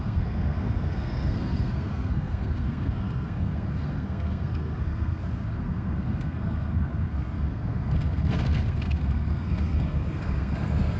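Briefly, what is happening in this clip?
Steady low road rumble of a car driving, heard from inside the cabin, with a few faint thin high tones over it and an occasional brief knock.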